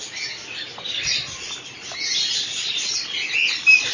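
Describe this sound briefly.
Small birds chirping and chattering continuously.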